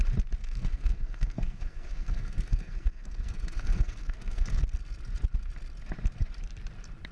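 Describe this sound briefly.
Mountain bike descending fast on a rough dirt and gravel trail: tyres crunching over the ground with constant rattling and knocks from the bike over bumps, under a heavy rumble of wind on the microphone.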